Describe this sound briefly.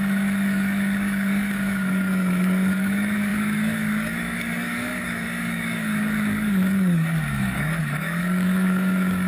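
Midget race car's Ford Focus-based four-cylinder engine running at high revs, heard from the cockpit.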